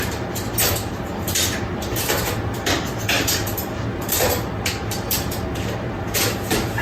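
Scattered light clicks and taps of kitchen handling, about one a second, over a steady low hum.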